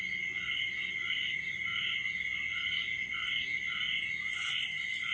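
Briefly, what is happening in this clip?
Night chorus of calling frogs and insects.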